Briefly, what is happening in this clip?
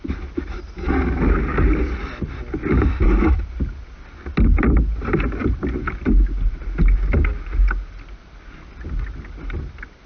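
Handling noise in a plastic kayak during a fight with a big fish: knocks, rubs and rustles of the angler and his gear against the hull over a low rumble.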